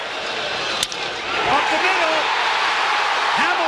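Ballpark crowd noise from a TV broadcast, broken by a single sharp crack about a second in, after which the crowd gets louder and starts cheering as the ball is hit into the outfield.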